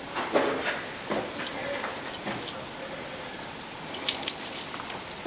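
Light metallic jangling and clicking, heaviest in a short flurry a little after three and a half seconds in.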